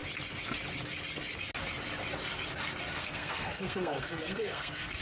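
Repeated rasping strokes of a sharpening stone drawn along a khukuri's steel blade.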